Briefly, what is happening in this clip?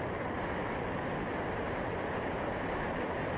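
Steady rush of wind and engine noise on board an AutoGyro Eagle gyroplane in flight, with wind buffeting the onboard microphone.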